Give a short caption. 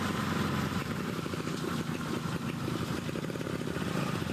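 Motorcycle engine running as the bike is ridden over a rough, muddy dirt trail, its note rising and falling with the throttle.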